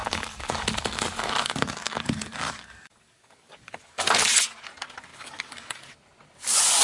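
Car tyre rolling over a pile of small hard pastel eggs, crushing them in a dense run of cracks and crunches over a low tyre rumble. After a short lull come two short, loud bursts of crushing noise as the tyre flattens the next objects: plastic yogurt cups, then dry pasta.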